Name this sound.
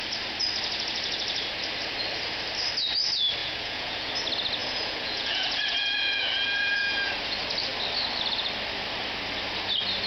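bird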